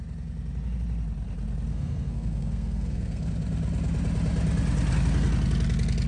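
Harley-Davidson Road Glide Special's V-twin engine running as the motorcycle pulls away at low speed and passes close by. It grows louder to a peak about five seconds in, then begins to fade.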